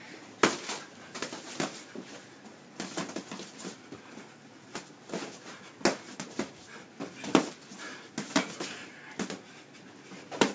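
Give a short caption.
Boxing-glove punches landing in an irregular series of sharp slaps and thuds during a sparring exchange.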